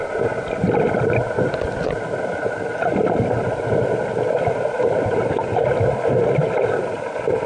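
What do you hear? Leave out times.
Muffled underwater sound from a camera held under the surface: irregular gurgling and sloshing of water over a faint steady hum.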